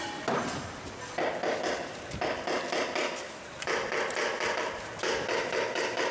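Hammer blows at a building site: runs of quick, ringing strikes, about four or five a second, with one louder single blow about half a second in.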